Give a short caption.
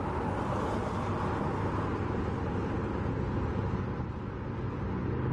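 Motor vehicles running close by: a steady engine rumble.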